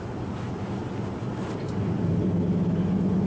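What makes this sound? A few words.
truck engine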